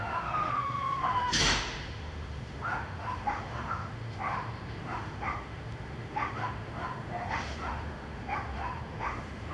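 An emergency-vehicle siren wails, falling in pitch and stopping about one and a half seconds in, where one sharp, loud bang sounds. A dog then barks repeatedly.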